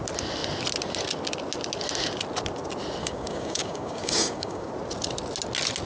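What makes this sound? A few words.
clicking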